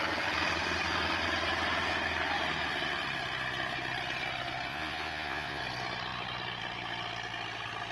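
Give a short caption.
Sonalika DI 750 III tractor's diesel engine running steadily while pulling a straw-laden trolley.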